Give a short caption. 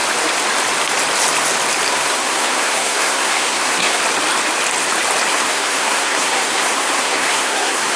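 A small mountain creek running steadily, a constant even rush of water.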